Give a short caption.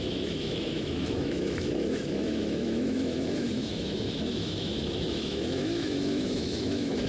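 Yamaha Ténéré 700's parallel-twin engine running as the bike is ridden off-road, its pitch rising and falling with the throttle.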